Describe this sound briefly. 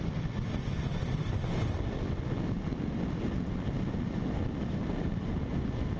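Zipline trolley rolling fast along the steel cable, with wind rushing hard on the microphone and a faint steady high whine from the pulleys.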